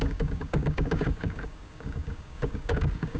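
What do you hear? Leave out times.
Typing on a computer keyboard: quick, irregular key clicks with brief pauses between runs.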